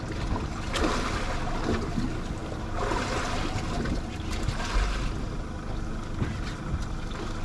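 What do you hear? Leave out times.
Wind buffeting the microphone over the wash of sea water against a small boat's hull, a steady noisy rush with a few faint ticks.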